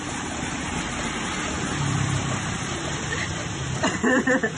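Steady hiss of rain with a low rumble that swells about two seconds in, and a short burst of a voice about four seconds in.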